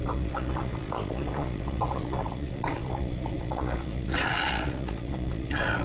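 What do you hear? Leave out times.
Close-miked swallowing and gulping while drinking from a glass mug.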